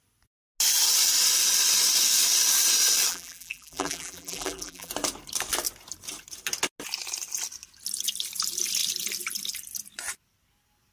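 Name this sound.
washing vegetables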